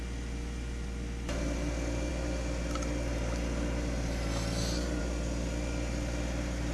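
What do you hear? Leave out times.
John Deere 1025R compact tractor's three-cylinder diesel engine running steadily while its backhoe digs a trench.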